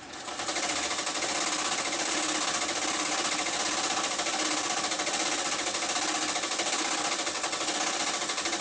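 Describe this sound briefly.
A loud, rapid mechanical clatter. It starts suddenly, dips briefly, runs steadily for most of the time.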